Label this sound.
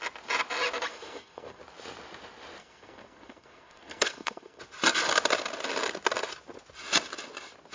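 snow shovel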